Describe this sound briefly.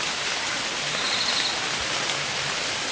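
Forest ambience.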